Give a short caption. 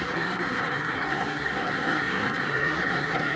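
Lexmoto Milano scooter engine running steadily at cruising speed, heard from a camera mounted on the bike, over a steady rush of wind and road noise.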